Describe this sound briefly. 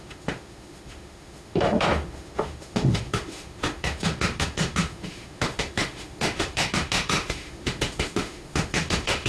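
Flour being sifted through a wooden-rimmed sieve over a steel pot.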